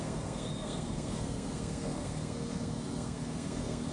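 Yamaha R15 V3's single-cylinder engine running at a steady cruising speed on the open road, under heavy wind rush on the microphone. The steady engine note drops back near the end.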